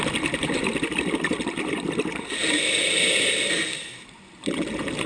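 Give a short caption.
A scuba diver breathing through a regulator underwater.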